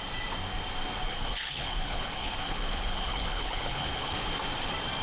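Portable gas cartridge stove being handled: a short hiss about one and a half seconds in and a couple of single clicks a second apart, over a steady noisy background with a constant high tone.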